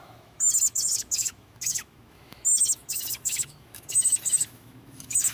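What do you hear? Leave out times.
Young American robin giving many short, high chirps in quick runs: begging calls while it waits beside a hole being dug. A metal garden trowel scrapes and digs in soil underneath.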